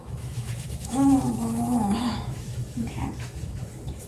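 A woman's voice making one drawn-out wordless sound, about a second long, starting about a second in, over a steady low hum.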